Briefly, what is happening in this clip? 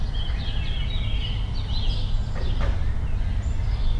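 Birds chirping and singing in many short, high calls over a steady low background rumble of outdoor ambience.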